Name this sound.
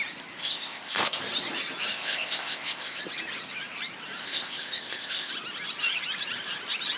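birds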